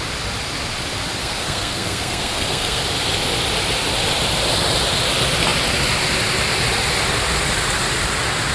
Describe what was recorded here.
Early morning, sound of water streams, Dogs barking, Insect sounds